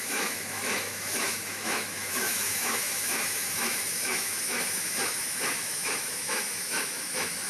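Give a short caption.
Peppercorn A1 Pacific steam locomotive 60163 Tornado pulling away with its train, its three-cylinder exhaust chuffing over a steady hiss of steam.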